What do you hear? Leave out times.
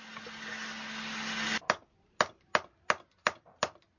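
Hand hammer striking a knife blade on a small steel anvil.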